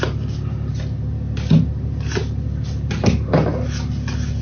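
Trading cards from a freshly opened booster being slid one by one through the hands: a few soft clicks and rustles, the sharpest about one and a half seconds in and again about three seconds in.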